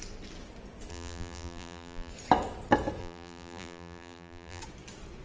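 Stainless steel drum of a three-stone wet grinder being handled and moved off its base, with light rubbing and two sharp knocks about halfway through.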